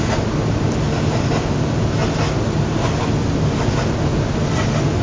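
Felt-tip marker dabbing dots onto paper: a series of short, soft taps and scratches, against a low steady hum.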